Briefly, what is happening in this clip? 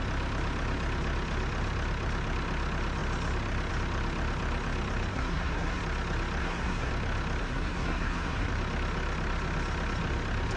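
Allis-Chalmers 170 tractor engine running steadily while the John Deere 148 front loader is cycled to test its resealed lift cylinders.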